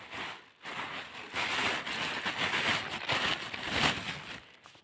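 A clear plastic bag crinkling and rustling as it is handled and opened, uneven throughout and fading out near the end.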